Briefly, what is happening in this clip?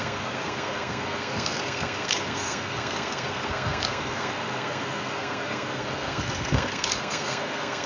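Scissors snipping through a folded paper sheet in short partial cuts: a scattering of small clicks over a steady background hiss.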